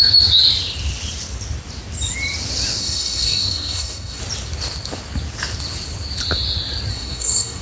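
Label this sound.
bird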